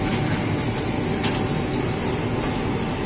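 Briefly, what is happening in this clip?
Semi-automatic flatbread dough-sheeting machine running: a steady mechanical rumble from its rollers, gears and belt, with a faint steady whine and scattered light clicks.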